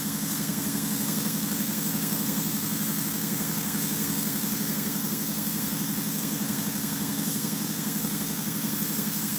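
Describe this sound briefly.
Compressed-air spray gun hissing steadily as it sprays paint, over a steady mechanical hum.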